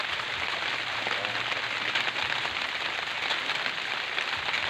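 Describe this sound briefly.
Steady rain falling, an even hiss of many drops.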